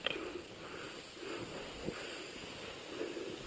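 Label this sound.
snow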